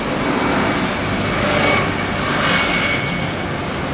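Kawasaki Ninja 250's parallel-twin engine idling through an aftermarket BEAMS BMS-R exhaust, a steady low hum. A broader rushing sound swells up about one and a half seconds in and fades before the end.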